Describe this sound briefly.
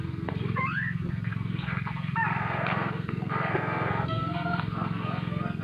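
High-pitched animal squeaks and drawn-out whines that glide up and hold, coming in a few bouts over a steady low hum.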